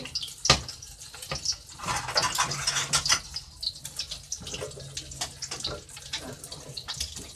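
Egg frying in hot cooking oil in a wok: a steady sizzle with frequent crackling pops. A few sharp knocks of the spatula against the pan, the loudest about half a second in.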